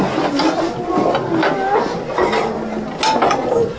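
Rustling and crinkling of gift packages being handled in a cloth sack, a string of small clicks and crackles, the sharpest a little after three seconds in, with soft voices underneath.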